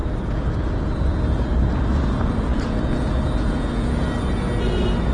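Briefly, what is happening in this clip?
City street ambience dominated by a steady low traffic rumble from passing cars.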